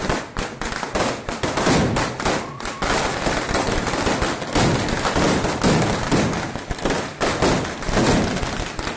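Firecrackers going off in a rapid, continuous volley of sharp cracks and bangs.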